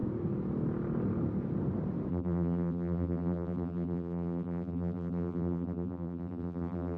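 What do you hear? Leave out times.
Komatsu mini excavator's diesel engine running steadily as it digs.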